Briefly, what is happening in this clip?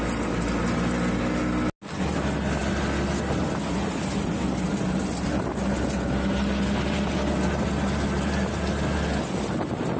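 Auto-rickshaw engine running steadily as it drives along a road, with road and wind noise throughout.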